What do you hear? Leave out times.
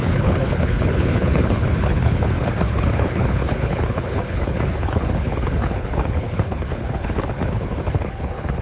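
A car being driven.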